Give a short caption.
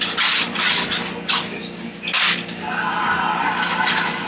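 Toy lightsaber being swung about: a series of short swishing whooshes.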